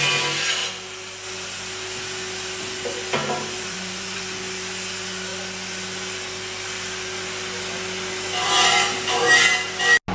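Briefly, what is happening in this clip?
A small handheld grinder working the edge of a sintered stone slab.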